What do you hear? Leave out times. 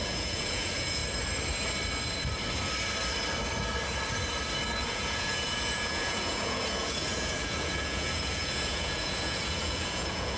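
Cement freight train rolling slowly, its wheels squealing against the rails in several steady high tones over a constant low rumble.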